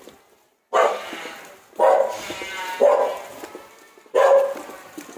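A dog barking repeatedly, about one bark a second. These are warning barks from a dog that seems ready to rush at the people passing.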